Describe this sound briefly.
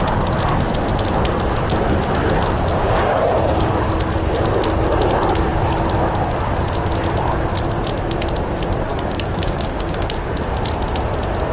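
Heavy rain falling, with fine drop ticks, over the rumble of jet airliner engines that swells and fades several times.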